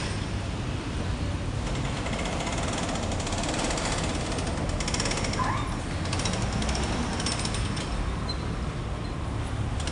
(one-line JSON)
{"title": "Ln., Guangfu S. Rd., Da’an Dist. - Construction Sound", "date": "2011-06-16 15:49:00", "description": "Construction Sound, traffic sound\nZoom H4n + Rode NT4", "latitude": "25.04", "longitude": "121.56", "altitude": "14", "timezone": "Asia/Taipei"}